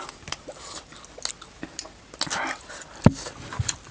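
People chewing and biting into grilled buffalo meat, with many short wet mouth clicks and smacks. Two louder low thumps come about three and four seconds in.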